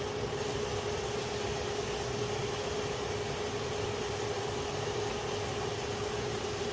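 Steady mechanical hum of a kitchen appliance, with one constant mid-pitched tone over an even whirring noise.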